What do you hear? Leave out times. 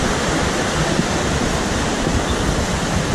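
Mountain stream rushing over rocks, a steady hiss of water.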